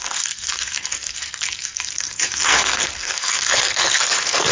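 Protective tissue paper crinkling and rustling as it is pulled off a handbag's chain strap, with louder flurries about two and a half seconds in and just before the end.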